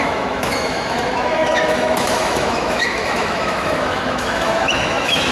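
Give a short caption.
Badminton rackets striking a shuttlecock during rallies, sharp irregular hits, with court shoes squeaking on the floor, over a steady babble of many voices echoing in a large sports hall.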